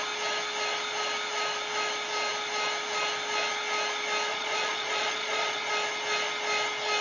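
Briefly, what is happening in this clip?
Handheld electric heat gun blowing steadily, a fan whine over a rushing hiss.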